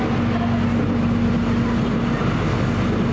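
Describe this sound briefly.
Airport rail link electric train running at speed, heard inside the passenger car: a steady rumble of wheels on the track with a constant low hum.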